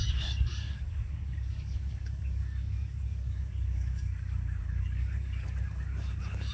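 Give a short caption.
Jungle bush quail calling.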